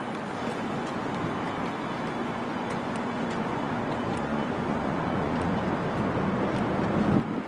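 Steady outdoor urban background rumble with a faint hum. It grows gradually louder, then drops off abruptly near the end.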